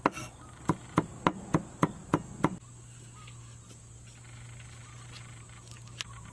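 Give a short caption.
Knife chopping garlic on a wooden chopping board. A few scattered knocks come first.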